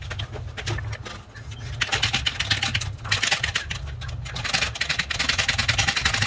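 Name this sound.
jack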